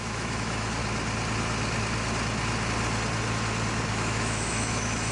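Truck engine idling steadily with a constant low hum.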